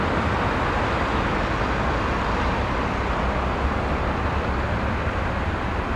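Steady outdoor background noise by the tracks, an even hiss with a low rumble beneath and no distinct events.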